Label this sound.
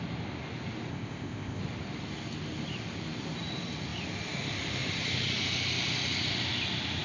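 wind noise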